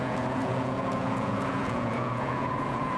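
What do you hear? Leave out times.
A pack of Mazda MX-5 race cars' four-cylinder engines running together under power through a corner, with tyres squealing in a sustained high tone.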